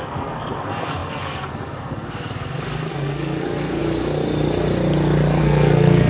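A motorcycle engine passing close by, growing steadily louder to a peak near the end.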